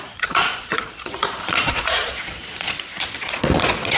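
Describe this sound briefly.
Irregular light clicks and taps as filled glass jars and their round white covers are handled and set down on a table.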